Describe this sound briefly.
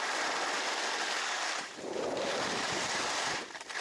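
Skis carving on firm groomed snow, mixed with wind on the microphone.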